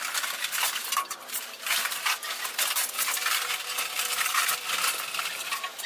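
Irregular light clicks and metallic clinks, a few a second, with some louder ones about a third and two-thirds of the way in.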